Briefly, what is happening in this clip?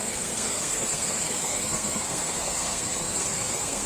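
Small mountain waterfall pouring into a rock pool.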